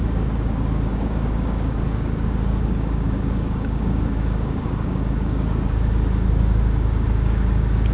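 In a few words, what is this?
car engine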